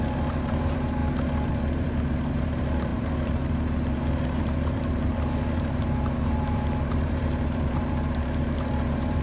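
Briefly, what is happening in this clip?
Engine of the vehicle filming from the road, heard from inside as it creeps along at low speed, running at a steady pitch.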